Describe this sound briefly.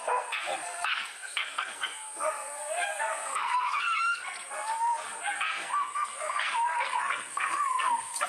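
A pack of hunting dogs barking, yelping and whining all at once. Their calls overlap without a break.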